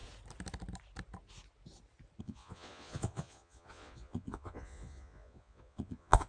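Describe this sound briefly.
Scattered key presses and clicks on a MacBook keyboard as text is edited.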